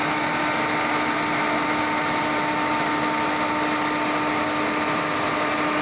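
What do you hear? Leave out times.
Truck-mounted air-blast pesticide sprayer running at full blast. Its fan drives the mist out in a loud, steady rush with a constant hum and whine, over the truck's engine.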